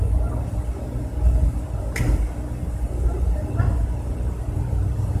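Low steady rumble of room noise in a large hall, with faint voices in the background and one sharp click about two seconds in.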